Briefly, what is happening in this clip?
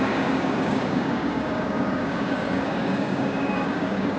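Large hydraulic excavator's diesel engine running steadily under load, with a whine from its hydraulics that shifts in pitch as it digs and swings.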